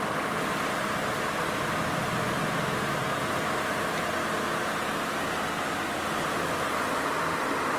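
Steady, even background hiss of room noise with no events in it.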